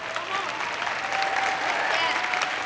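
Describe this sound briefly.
A large audience applauding.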